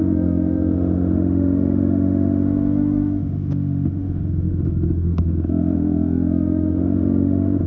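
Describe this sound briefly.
2017 KTM Duke 125's single-cylinder four-stroke engine through an Akrapovic exhaust with a decat link pipe, accelerating hard up through the gears.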